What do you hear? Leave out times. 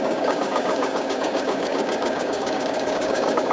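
Metal-cutting bandsaw running and cutting through a round metal bar under coolant, parting off a spacer: a steady mechanical running sound with a fast, even ticking.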